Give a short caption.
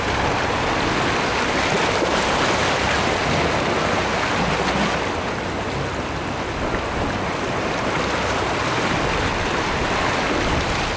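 Steady rush of rough, choppy waves and a boat's wake splashing, with wind.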